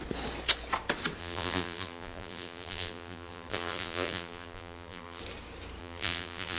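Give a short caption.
Thick built-up frost in a chest freezer being scraped and pried loose with a scraper and a gloved hand, giving irregular crunching, scratching strokes.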